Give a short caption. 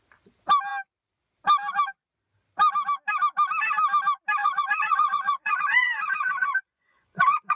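Homemade duck call on an Echo insert with a modified, softer reed, blown in runs of quacks. It starts with two short notes and a long string.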